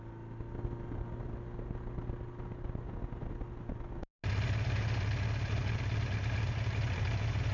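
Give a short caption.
Suzuki GS inline-four motorcycle engine heard from on board while riding.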